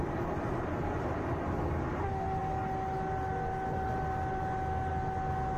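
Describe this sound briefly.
Cab of the Train 18 (Vande Bharat) electric trainset running at about 180 km/h: a steady rumble of running noise.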